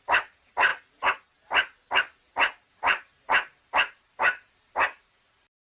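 Meerkat calling: a quick, regular series of about thirteen short calls, roughly two a second, stopping about five seconds in.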